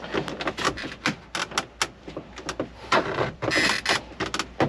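Plastic radio trim bezel on a Chevy Silverado dash being pried off by hand. Its retaining clips click and snap as they release, amid creaking and scraping of the plastic, with a longer scrape just before the 4-second mark.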